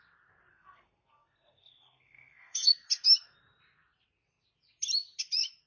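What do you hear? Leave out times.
Crimson sunbird calling.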